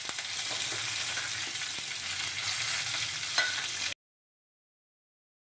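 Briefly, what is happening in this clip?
Curry leaves and mustard seeds sizzling and crackling in hot oil, stirred with a wooden spatula.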